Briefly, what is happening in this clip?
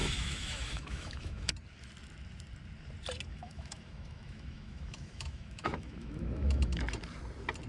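Handling and cranking of a baitcasting reel, with a few sharp clicks over low rumbling wind and water noise.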